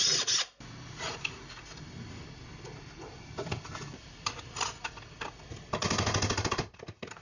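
Cordless drill boring a hole in a PVC pipe battery casing for about a second, its pitch rising as it spins up, then stopping abruptly. Faint handling noises follow, and about six seconds in there is a second short burst of rapid rattling.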